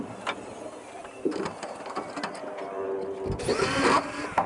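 Cordless drill running in short bursts as it drives screws through the spandrel ceiling panels, with scattered clicks and knocks from handling the panels.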